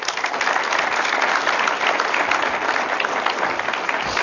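An audience applauding: dense, steady clapping that starts suddenly.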